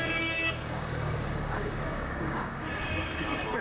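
Street traffic noise with a vehicle horn honking: a short honk right at the start and a fainter, longer one about three seconds in.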